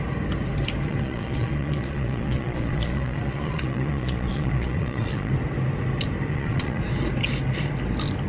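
Someone eating rice and prawn curry by hand: chewing, with a scatter of small wet mouth clicks and smacks, over a steady low hum.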